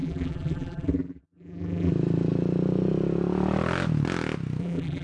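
Honda TRX400EX ATV's single-cylinder four-stroke engine, fitted with a Curtis Sparks full exhaust, running hard past the microphone. The sound cuts off abruptly about one and a half seconds in, then a second pass builds, is loudest around four seconds in, and drops in pitch as it goes by.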